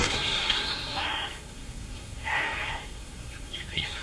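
Livestock bleating faintly: a long wavering bleat, then a shorter one about two and a half seconds in. A soft knock right at the start.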